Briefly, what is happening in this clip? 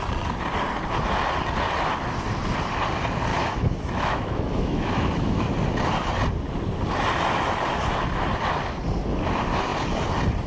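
Wind rushing over the microphone and skis scraping over packed snow during a fast downhill ski run.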